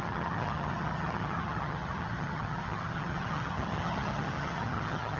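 A car engine idling steadily, with wind noise on the microphone.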